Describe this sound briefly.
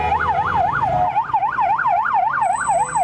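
Ambulance siren in a fast yelp.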